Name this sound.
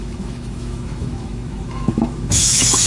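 kitchen faucet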